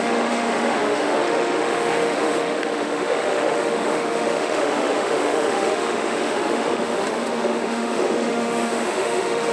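Steady rushing noise and hum from a double-deck passenger train standing at the platform, with a faint low hum tone that comes and goes.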